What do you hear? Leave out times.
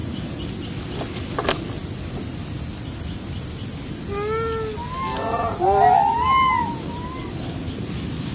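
Rhesus macaques calling.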